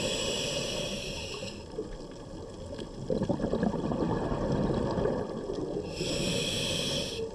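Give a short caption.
Scuba diver breathing through a regulator underwater: hissing inhalations alternate with a rumble of exhaled bubbles, in a slow breathing cycle.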